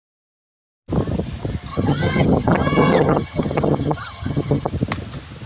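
Silence for about a second, then people at a softball game shouting and cheering, with a few high, rising-and-falling shouts in the middle. Wind buffets the microphone throughout the loud part.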